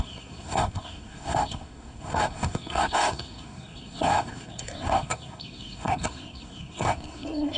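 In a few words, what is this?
knife chopping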